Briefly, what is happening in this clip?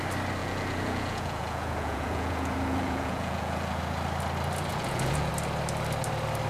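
Narrowboat diesel engine running at low revs, a steady low hum whose note shifts a few times.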